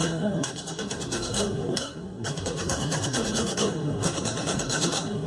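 Road and wind noise of a car driving, a rough steady rushing, with three brief dips in level.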